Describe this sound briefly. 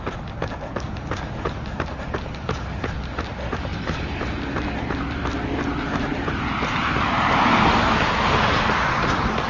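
Running footsteps of Nike Vaporfly Next% 2 carbon-plated racing shoes on asphalt, a quick steady patter over a low rumble of movement and air noise.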